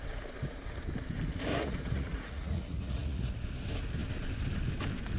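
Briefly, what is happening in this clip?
Wind buffeting the action camera's microphone while a mountain bike rolls over a dry dirt trail, with rumbling tyre noise and scattered clicks and knocks from stones and the bike.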